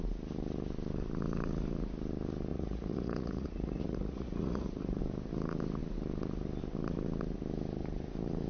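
Domestic cat purring, a steady low rumble that swells and eases in a slow rhythm about every two seconds.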